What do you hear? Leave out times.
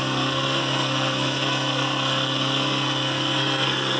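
2011 Dodge Caliber's four-cylinder engine held at about 4,000 rpm in Park with the accelerator pressed by a boot, running steadily at high revs.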